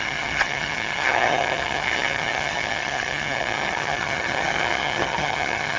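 Muffled underwater ambience recorded by a GoPro Hero 3 in its waterproof housing about 15 feet down in a lake. It is a steady low hiss with faint steady tones, a small click about half a second in, and a few faint taps around five seconds.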